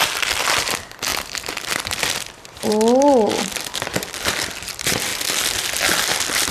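Pantyhose packaging crinkling and rustling as the packet is handled and opened, in irregular crackles. Partway through comes a short hummed 'mm' from a woman's voice.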